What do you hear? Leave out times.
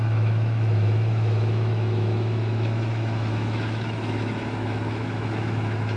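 John Deere tractor's diesel engine running steadily under load while it pulls a disc ridger through dry soil, with a broad rushing noise over the engine hum.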